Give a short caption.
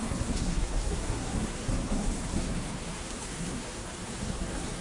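Thunderstorm: steady heavy rain with rolling thunder.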